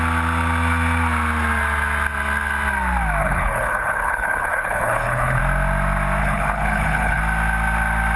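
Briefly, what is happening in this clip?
Onboard sound of a radio-controlled T-28 Trojan model airplane.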